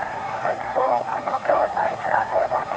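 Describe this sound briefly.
Tape-recorded telephone call: a man's voice speaking, thin and narrow-sounding as over a phone line, over a steady hiss.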